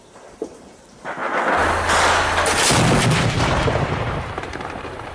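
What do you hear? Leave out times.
Truck-mounted anti-aircraft cannon firing.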